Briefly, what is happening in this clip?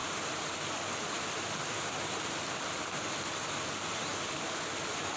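A steady, even rush of running water.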